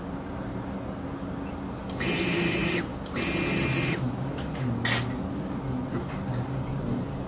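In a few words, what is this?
stepper motor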